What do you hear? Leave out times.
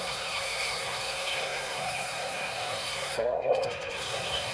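Electric track motors and gearboxes of a Huina radio-controlled excavator running as it crawls through mud, a steady mechanical whir.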